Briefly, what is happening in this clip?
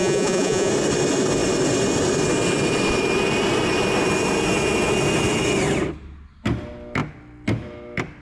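Coffee machine grinding coffee beans.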